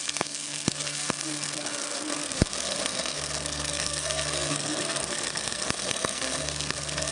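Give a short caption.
Stick (SMAW) welding arc crackling steadily on steel pipe.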